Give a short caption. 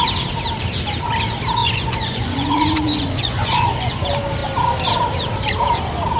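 Birds calling over a lake.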